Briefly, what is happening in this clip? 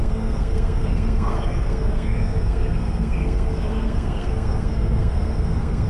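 Insects trilling steadily and continuously in a high pitch over a constant low rumble, with a few short faint chirps here and there.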